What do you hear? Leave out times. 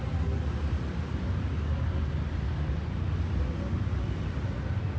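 Steady low rumble with a faint hiss, unchanging throughout: background room noise.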